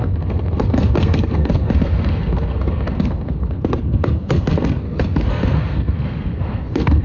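Fireworks display shells bursting in quick succession: a steady run of sharp bangs and crackles over a continuous low rumble.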